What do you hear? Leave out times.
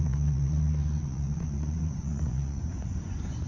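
Outdoor ambience of insects: a steady high-pitched drone.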